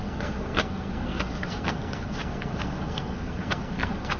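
Close-miked chewing of hot pot greens and noodles with the mouth closed: a string of short, wet mouth clicks, about three a second, over a low steady hum.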